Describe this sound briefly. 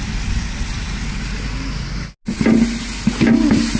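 Chicken masala bubbling and sizzling in a large metal pot over a wood fire.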